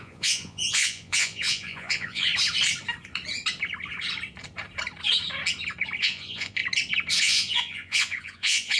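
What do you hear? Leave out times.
Budgerigar chattering and warbling without a break: a busy stream of scratchy notes studded with frequent sharp chirps and squawks.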